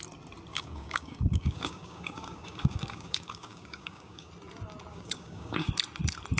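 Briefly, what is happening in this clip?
Close-miked chewing and wet mouth smacking of a person eating curry and khichuri by hand, with many sharp lip-smacks.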